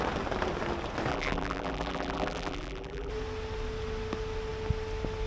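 Air-raid siren wailing: one tone rises about two and a half seconds in and then holds steady, sounding an air-raid alert. Before it comes a dense crackling patter.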